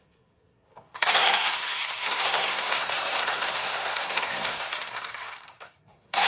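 Steel pachinko balls clattering through a 1972 Nishijin Model A pachinko machine as they run from the upper hopper down the chutes into the tray. A dense run of clicking starts about a second in and lasts about four and a half seconds, then stops briefly. A second run starts near the end as more balls go into the hopper.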